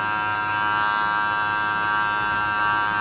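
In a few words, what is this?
hair clipper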